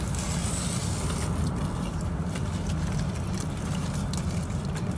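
Wet clay slurry squishing and scraping faintly as hands press it through a mesh strainer, with a few small clicks, over a steady low rumble.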